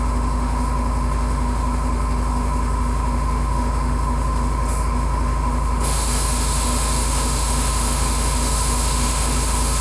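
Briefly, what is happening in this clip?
An electric motor starts up and runs with a steady hum.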